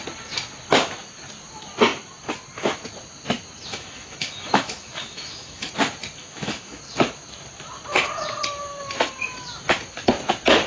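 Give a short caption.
Blade chopping fan-palm leaf stalks.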